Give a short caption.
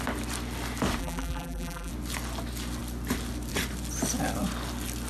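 Wooden spoon stirring a moist cornbread dressing mixture in a plastic bowl, with a few irregular sharp knocks of the spoon against the bowl.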